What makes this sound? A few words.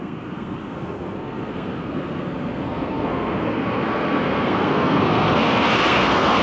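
noise effect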